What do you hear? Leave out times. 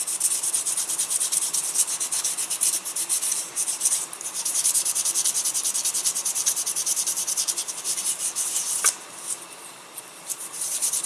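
Fine-grit foam sanding stick rubbed in rapid back-and-forth strokes over a plastic model kit leg, smoothing hardened putty over its seams.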